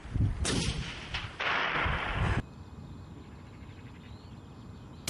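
Two rifle shots from separate clips: a sharp crack about half a second in, followed by a second of loud hiss that cuts off abruptly, and another crack about five seconds in with a trailing echo.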